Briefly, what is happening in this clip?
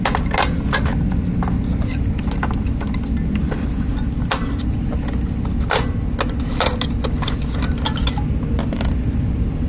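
Irregular sharp clicks and taps of hard plastic and batteries as a toy's battery compartment is opened and the batteries are taken out.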